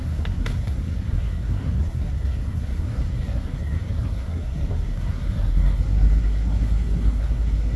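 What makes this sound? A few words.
wind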